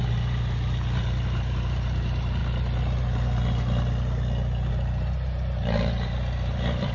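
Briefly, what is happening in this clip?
Diesel engine of heavy earthmoving machinery running steadily under work.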